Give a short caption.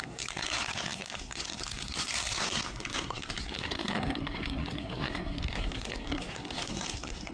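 A Baby Ruth candy bar wrapper being handled, with irregular crinkling and crackling.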